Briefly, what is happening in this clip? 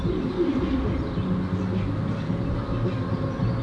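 Outdoor ambience.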